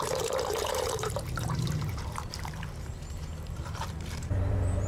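Water running and splashing for about a second, then stopping, followed by scattered drips and small clicks. About four and a half seconds in it gives way to a steady low hum, with a short high chirp near the end.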